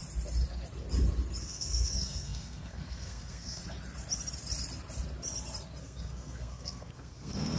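Outdoor ambience with faint high chirping of insects over a steady low rumble. There is a brief louder knock about a second in, and a louder rustle near the end.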